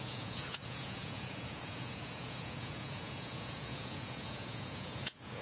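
Compressed air hissing steadily through an air chuck into a BMX front tyre's valve, cutting off sharply about five seconds in, with a single click shortly after the start. The tyre is being filled hard, to around 60 psi.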